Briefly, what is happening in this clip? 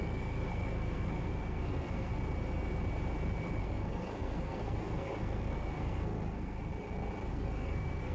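Loud, steady cabin noise of a helicopter in flight: a deep drone from the engine and rotor.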